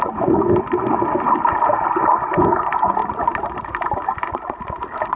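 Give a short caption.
Underwater sound picked up by a camera submerged while snorkeling: water movement and gurgling with a steady hum and many scattered clicks, and a few short low thuds.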